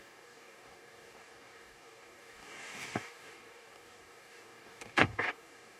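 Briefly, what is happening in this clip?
A vehicle engine running.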